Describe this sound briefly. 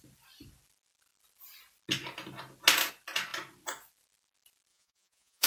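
Plastic K'nex pieces clicking and clattering as they are snapped together and handled on a wooden table.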